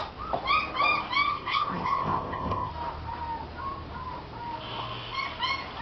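Alaskan Malamute puppy whimpering: a run of short, high whines, about four a second, going on more softly to near the end.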